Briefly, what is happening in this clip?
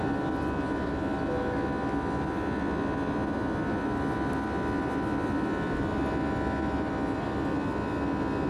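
Jet airliner's wing-mounted turbofan engines at takeoff climb power, heard from inside the cabin: a loud, steady rush of noise with several steady whining tones over it.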